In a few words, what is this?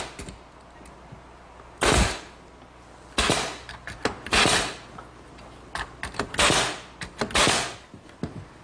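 brad nailer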